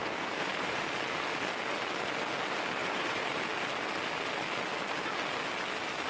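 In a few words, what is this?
rain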